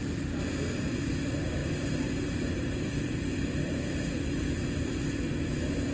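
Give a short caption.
Steady hum and hiss of a TIG (GTAW) welding arc burning continuously on stainless steel pipe, with no breaks or pops.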